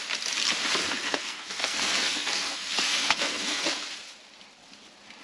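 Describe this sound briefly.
Clear plastic trash bags crinkling and rustling as they are grabbed, pulled and shifted by hand, in long bursts with short pauses between.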